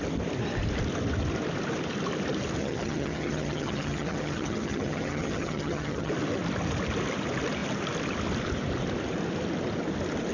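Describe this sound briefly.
Shallow rocky stream rushing steadily over stones and boulders.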